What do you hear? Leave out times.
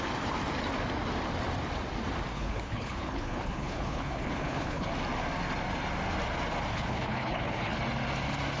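Scania K400 diesel engine of a Marcopolo Paradiso New G7 1800DD double-decker coach running as the coach pulls away and drives past, with tyre noise on a wet road and other traffic.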